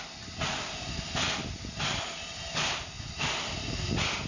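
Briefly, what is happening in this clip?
A JNR Class C56 steam locomotive standing at idle.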